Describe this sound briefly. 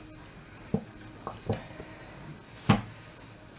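Metal ice cream scoop knocking and scraping against a plastic ice cream tub and square bowls while ice cream is scooped out and dropped into the bowls. About seven short knocks.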